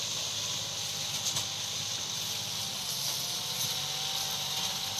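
John Deere 5310 tractor's three-cylinder diesel engine running steadily under the load of a trailer piled with sugarcane, with a faint steady whine above the engine note and a steady high hiss.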